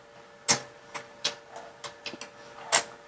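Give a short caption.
Eating sounds from a stuffed crab: a spoon and fingers working at the crab shell and mouths chewing, heard as a string of short, sharp clicks and smacks at uneven intervals.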